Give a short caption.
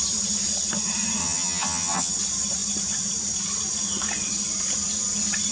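A steady, high-pitched insect drone over a low steady hum.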